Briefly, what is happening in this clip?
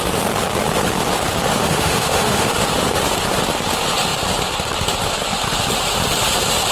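Fuse fizzing.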